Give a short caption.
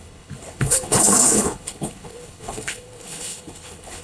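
Handling noises on a desk.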